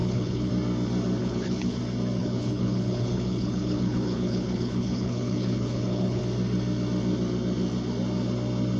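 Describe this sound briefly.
Steady electric hum made of several even, unchanging tones, with no stitching rhythm.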